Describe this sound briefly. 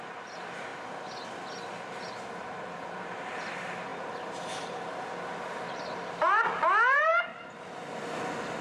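Fire-rescue truck siren: a quick burst of about four loud rising yelps.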